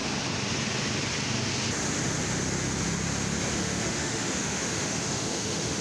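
Steady rush of muddy water swirling down a whirlpool into an outlet below the surface.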